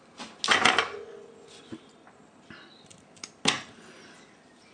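Side cutters snipping the excess leads off a freshly soldered component on a small circuit board. A cluster of sharp metallic snips comes about a second in, with a short ring after it, and another single snip comes nearly four seconds in.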